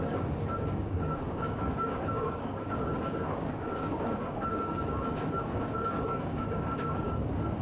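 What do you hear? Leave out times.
A 1915 Ringhoffer tram from Prague running along the track, heard from the driver's platform: a steady rumble and rattle of the wheels and car body, with light clicks and a high steady tone that drops out now and then.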